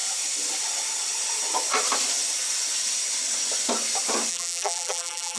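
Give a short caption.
Kitchen sink tap running in a steady hiss while a measuring cup is rinsed under it.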